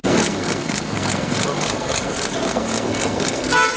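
Rapid camera shutter clicks from a bank of press photographers, several a second, over a murmur of voices, with a short horn-like tone near the end.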